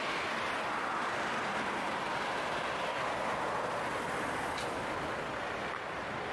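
Steady traffic noise from cars driving past on a busy road, with a couple of faint clicks about four and a half and five and a half seconds in.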